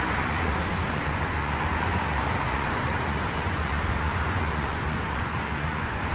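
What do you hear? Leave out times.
Steady traffic noise from a busy multi-lane highway.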